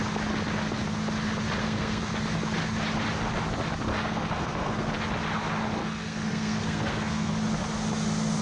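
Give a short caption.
Yamaha personal watercraft (jet ski) running at speed, its engine holding a steady drone under the rushing hiss of spray off the hull.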